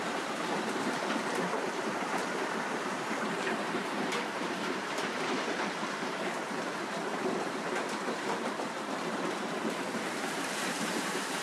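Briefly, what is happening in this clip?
Hailstorm: hailstones pelting clay roof tiles in a dense, steady clatter with many sharp individual hits.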